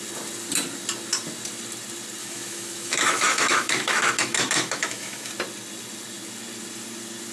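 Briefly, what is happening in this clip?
Steady low hiss of a gas burner and prawn curry sauce simmering in a pan.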